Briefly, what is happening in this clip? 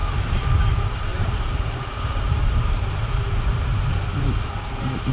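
Wind buffeting the microphone on an open boat.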